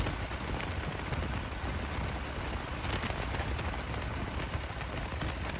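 Titan TMX-360 four-cylinder aircraft engine idling with the propeller turning, running rough on its first start after a top overhaul.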